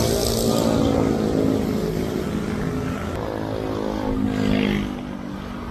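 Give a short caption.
Road traffic.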